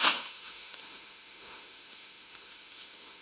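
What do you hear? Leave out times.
Hand spade scraping and crunching into hard, dry soil.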